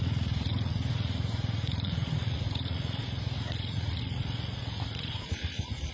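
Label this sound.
vehicle engine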